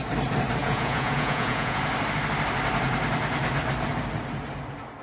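Zetor 8045 tractor's diesel engine running just after a cold start, following a year standing unused. It dies away near the end and stops.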